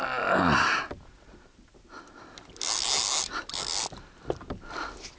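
A man's strained groan of effort, falling in pitch, about half a second in while fighting a fish on a heavy rod and reel. It is followed by two short bursts of hiss, one about two and a half seconds in and one near the end.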